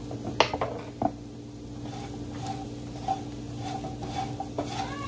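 Wooden spatula stirring roasting chickpeas in a nonstick frying pan, the chickpeas rattling and scraping against the pan, with two sharp knocks about half a second and a second in, over a steady low hum.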